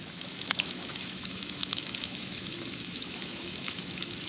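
Crumbed cuttlefish pieces frying in oil in a frying pan on a portable gas camp stove: a steady sizzle with frequent sharp crackles and pops of spitting oil.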